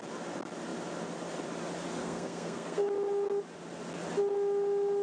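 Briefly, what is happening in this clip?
Passenger ferry's engine running steadily with the rush of its wake.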